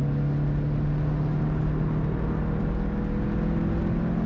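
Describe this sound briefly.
2019 VW Golf GTI TCR's turbocharged 2.0-litre four-cylinder under hard acceleration.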